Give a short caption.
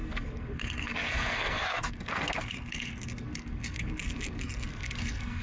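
Loose steel mower-handle bolts clinking and jingling against each other as they are picked up and handled, many small scattered clicks.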